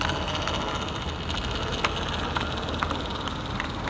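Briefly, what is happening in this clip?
An HO-scale brass model train rolls past on metal track: a steady rolling rattle of wheels and running gear, with scattered sharp clicks as the wheels cross rail joints.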